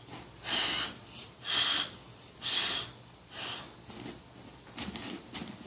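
A child's breath: four loud, breathy puffs about a second apart, rescue breaths blown during pretend CPR.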